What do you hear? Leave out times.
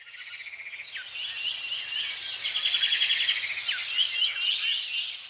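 Birdsong: several birds chirping and trilling at once, with rapid trills and short sweeping whistles.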